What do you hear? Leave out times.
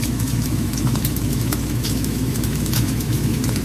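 Pork front-leg pieces sizzling and crackling in their rendered fat in a frying pan, with a low hum under them for the first part.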